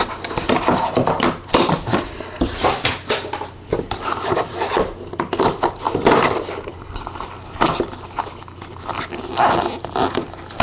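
Fingers picking, tearing and prying at the sealed packaging of a football trading-card box, a run of irregular scratchy scrapes and rustles broken by several sharp clicks, as the packaging resists opening.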